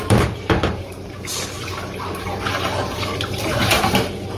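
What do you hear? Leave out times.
Kitchen tap running into a stainless steel sink as dishes are washed by hand.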